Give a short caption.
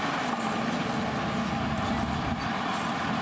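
Diesel engine of a Shantui crawler bulldozer running hard under load as it pushes rock and soil, with a steady whine above the engine note.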